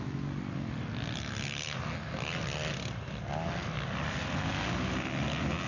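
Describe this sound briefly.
Motocross dirt bikes racing, their engines revving up and down again and again as they accelerate and back off.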